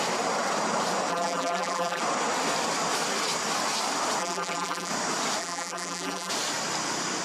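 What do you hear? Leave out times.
A vehicle passing.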